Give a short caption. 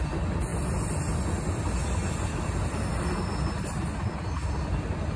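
Freight train of covered hopper cars rolling past, its wheels running on the rails in a steady low rumble.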